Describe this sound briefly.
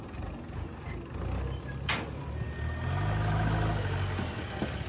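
Diesel engines running.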